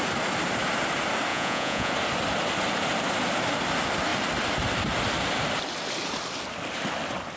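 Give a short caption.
Waves washing onto a sandy beach in strong wind, with gusts buffeting the camcorder's built-in microphone as low rumbles.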